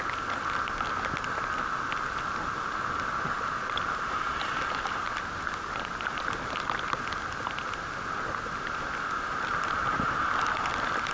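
Rain hitting a waterproof camera case: scattered sharp taps of raindrops over a steady, muffled hiss of riding on a wet road, all heard through the sealed housing.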